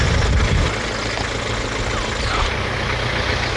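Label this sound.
vehicle engine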